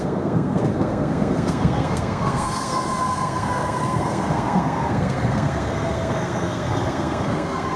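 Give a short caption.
London Midland Class 350 Desiro electric multiple unit running past along the platform.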